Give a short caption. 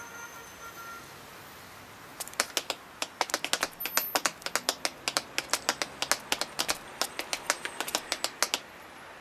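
Hard-soled leather shoes and heels clicking on stone paving: many rapid footsteps in three long runs, separated by pauses filled with a low traffic rumble.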